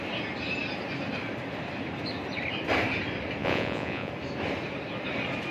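Train running across a steel truss bridge: a steady rumble heard from the open doorway, with a few short, irregular thumps over it.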